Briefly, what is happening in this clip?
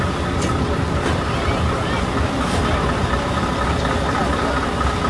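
A truck's engine idling steadily.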